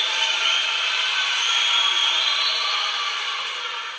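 A loud, steady rushing noise with a faint thin whine in it, fading out near the end.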